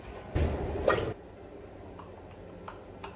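Kitchen handling sounds: a scraping rustle lasting under a second, about half a second in, then a few light clicks and taps as a plastic storage container is fetched and handled at the counter.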